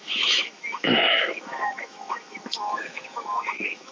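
A man's breathing and mouth noises as he pauses in his talk: a soft breath, then a louder breathy exhale about a second in, followed by faint lip and mouth clicks.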